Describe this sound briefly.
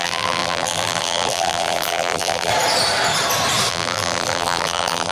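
Sound of a basketball game in a large, echoing gym: the ball bouncing, short sneaker squeaks and voices of players and spectators, all steady throughout.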